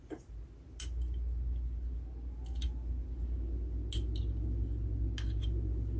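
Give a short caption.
Scattered light clicks and scrapes of a glass jar being unscrewed and a metal measuring spoon scooping mustard out against the glass.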